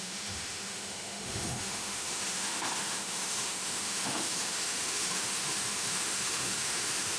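Chicken sizzling in a hot griddle pan as brandy is flambéed over it, a steady hissing sizzle. A little after a second in, the brandy catches fire and the sound grows slightly louder.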